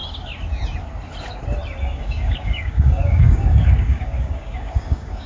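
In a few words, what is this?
birds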